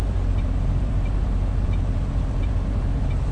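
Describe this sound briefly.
A MAN TGX 470 truck's 12.4-litre straight-six diesel runs at low speed, heard from inside the cab as a steady low rumble.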